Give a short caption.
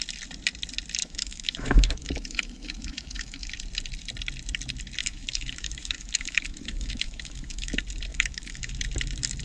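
Underwater sound with a constant fine crackling.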